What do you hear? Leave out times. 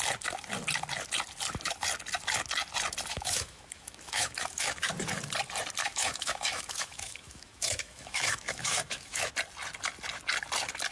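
Giant panda chewing a raw carrot: a rapid run of wet, crunchy bites and chews.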